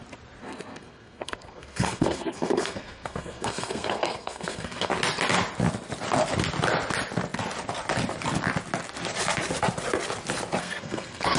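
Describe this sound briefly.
Cardboard shipping package being torn and pulled open by hand: an irregular run of tearing and rustling noises with sharp knocks as the package is handled.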